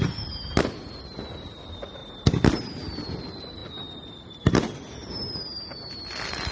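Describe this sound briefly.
Aerial fireworks bursting: a string of sharp bangs, some in quick clusters.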